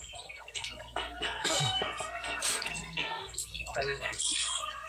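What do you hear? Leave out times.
Wet taro leaves rustling and crinkling as they are laid by hand into a metal cooking pot, with dripping and small splashes of water from the washed leaves.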